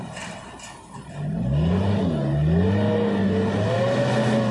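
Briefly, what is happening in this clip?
Mitsubishi dump truck's diesel engine revving hard under load as the truck struggles through deep mud, its pitch rising and falling in two long surges.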